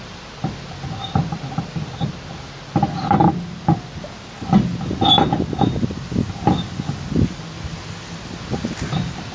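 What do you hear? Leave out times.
A torque wrench clicking on the wheel-spacer nuts.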